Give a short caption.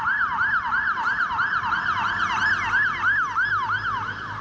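Fire engine siren on a London Fire Brigade turntable ladder responding to a call.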